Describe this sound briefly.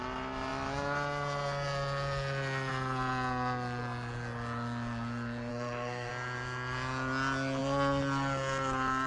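T-28 Trojan's propeller engine droning steadily in flight, its pitch sliding down and back up several times as the plane passes and manoeuvres overhead.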